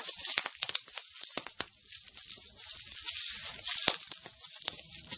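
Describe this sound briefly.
Dog chewing a sheet of bubble wrap: plastic crinkling and rustling in bursts.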